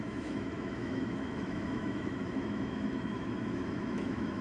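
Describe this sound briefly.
Gas bhatti burner running with a steady rushing roar under a wide kadhai of milk kept on the boil.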